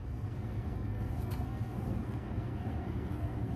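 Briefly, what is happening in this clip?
Steady rumble and hum inside a carriage of the Sunrise Express sleeper train, with no speech.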